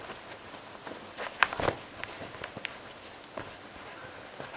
Soundscapes > Urban
Old recording, made probably with phone, during one of many 2015's car rides. Some highlights: #0:00 Dressing up #0:50 Leaving #1:55 Elevator #2:40 Going to car #3:50 Ride
ride, car, engine